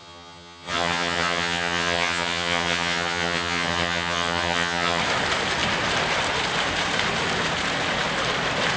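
A loud, even hiss with fine crackle that starts suddenly about half a second in and cuts off suddenly near the end.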